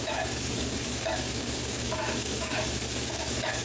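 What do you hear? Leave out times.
Chopped onions being scraped off a cutting board into a hot frying pan, sizzling steadily.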